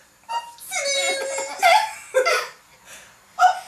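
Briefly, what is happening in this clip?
Baby laughing hard in three long runs of belly laughter, with short breaths between them.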